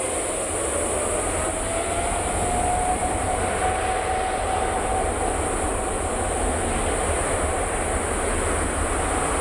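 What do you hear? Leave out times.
Boeing 787-10 airliner's jet engines running at taxi power as it moves onto the runway.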